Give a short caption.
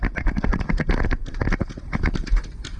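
Rapid, irregular clatter of paintball gear during play.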